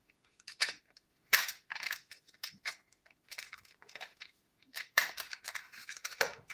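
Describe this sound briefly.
Plastic toy-train parts being handled and fitted together: scattered clicks, rattles and scrapes as the Thomas body shell is pushed onto the motorised chassis.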